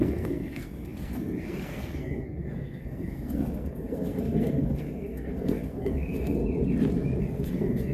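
Footsteps and rustling of someone walking an earth path through woodland, over a steady low rumble, with faint birdsong chirping above.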